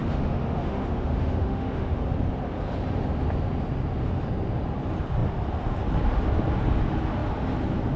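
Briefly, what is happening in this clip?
Steady low rumble with a faint engine hum from boats on the harbour, the hum slowly fading, and wind buffeting the microphone.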